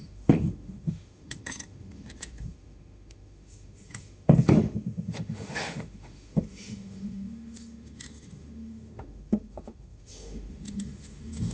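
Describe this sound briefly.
Steel hardware clinking and knocking as a surge arrester's end fitting is assembled: a 19 mm combination wrench, M12 nut, washer and steel end cover tapping against each other and against the wooden table as the nut is run on and tightened. Irregular light clinks, with a few heavier knocks.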